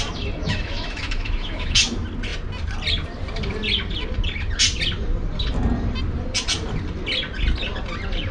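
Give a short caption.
Budgerigars chirping and chattering: short, sharp high calls scattered throughout.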